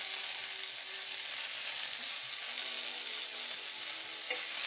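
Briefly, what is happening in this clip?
Sliced onion rings and yellow pepper strips sizzling in hot coconut oil in a nonstick frying pan as they brown, a loud steady hiss, stirred with a plastic spatula that clicks faintly against the pan a couple of times.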